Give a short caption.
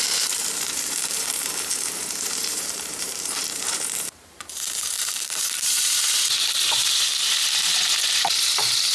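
Skewered rice-paper tteok rolls frying in a generously oiled nonstick pan: a steady sizzle with many sharp crackles and pops.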